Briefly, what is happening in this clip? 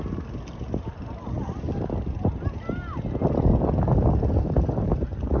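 Outdoor crowd ambience: people's voices talking indistinctly, over a low, uneven rumble of wind on the microphone.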